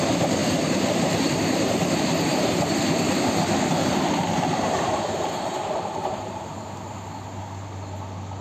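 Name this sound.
train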